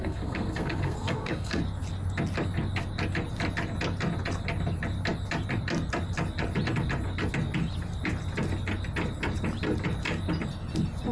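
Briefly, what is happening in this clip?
Chickens pecking at a hard surface: rapid, irregular sharp taps and clicks, like typing, over a low steady hum.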